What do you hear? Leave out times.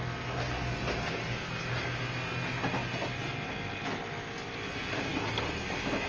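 Hoshizaki commercial ice maker running: a steady low machine hum with many small clicks and rattles over it.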